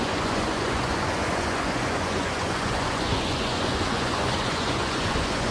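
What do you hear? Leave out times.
Rushing water of a small mountain burn tumbling over rocks in little cascades, mixed with wind buffeting the microphone.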